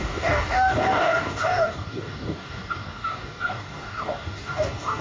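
A rooster crowing once, starting about half a second in and lasting just over a second, followed by several short falling calls from fowl.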